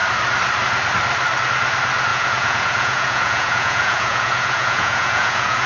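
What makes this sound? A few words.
motorcycle engine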